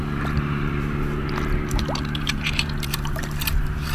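Shallow marsh water sloshing and dripping as a muskrat trap's chain is pulled up out of it by hand, with scattered small sharp clicks and splashes, busiest in the second half, over a steady low hum.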